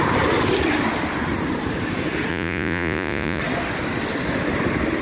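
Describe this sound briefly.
Steady traffic and wind noise on a city street.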